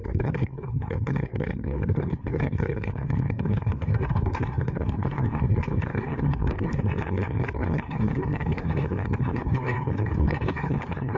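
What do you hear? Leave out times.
Continuous loud rumble picked up by a camera fixed to a flying fox harness frame during the ride.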